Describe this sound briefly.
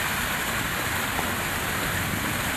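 Broken river ice and slush grinding and rustling against a vessel's hull as it pushes slowly through the ice, a steady crunching hiss with an occasional sharp crack.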